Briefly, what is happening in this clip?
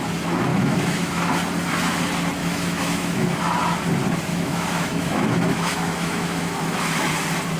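A fire engine's diesel engine and pump running steadily at pump speed, a constant drone, under the hiss of a fire hose stream spraying water onto a smoking car.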